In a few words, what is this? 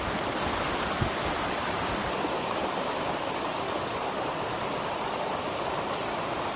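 stream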